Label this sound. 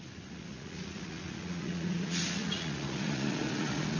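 vehicle engine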